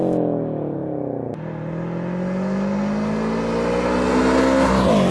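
Subaru BRZ's 2.0-litre flat-four running through an ARK Grip stainless steel cat-back exhaust: the revs fall for about a second and a half, then the engine pulls under acceleration with a pitch that climbs steadily, rising faster and louder near the end.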